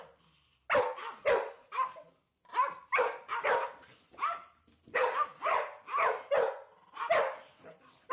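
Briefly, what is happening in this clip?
Dog barking over and over in quick runs of sharp barks, with a few short pauses between runs.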